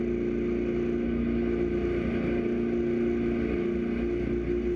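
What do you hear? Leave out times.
Jet boat engine running under way at speed.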